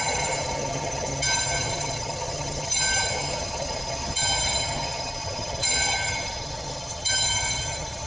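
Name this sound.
locomotive bell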